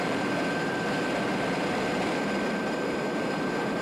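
Northrop F-5A fighter's twin J85 turbojets running as it taxis: a steady, even jet noise with a constant high whine over it.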